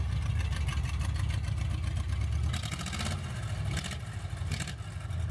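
The V8 conversion engine of a 1952 Ford 8N tractor running as the tractor is driven slowly forward. The engine note eases a little about three and a half seconds in and then picks up again.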